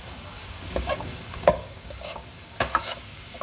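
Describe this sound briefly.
Spatula scraping and knocking against a nonstick pan at irregular intervals while fish pieces fry in a green herb paste, with a light sizzle underneath.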